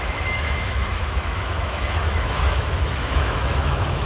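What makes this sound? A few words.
jet airliner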